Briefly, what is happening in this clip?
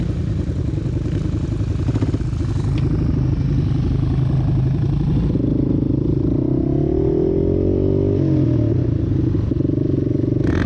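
Off-road vehicle engine running throughout, its revs rising and falling over and over.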